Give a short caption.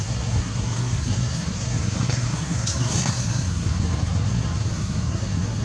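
Steady low rumble of outdoor background noise.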